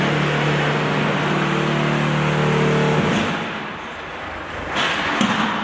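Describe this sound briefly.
Forklift engine running.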